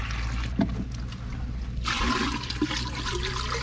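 Water poured in a steady stream from a black bucket into the mouths of clay water pots (matkas). The splashing changes abruptly about halfway through, as the stream moves to another pot.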